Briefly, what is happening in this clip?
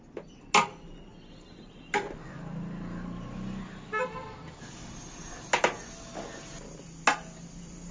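Sharp clicks and snaps, about eight spread out, as parts are pressed and clipped into place on a TVS 50 moped during assembly.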